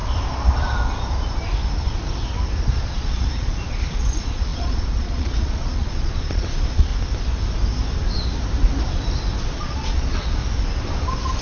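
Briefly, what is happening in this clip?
Native forest ambience.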